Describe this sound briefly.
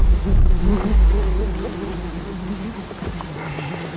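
Insects buzzing.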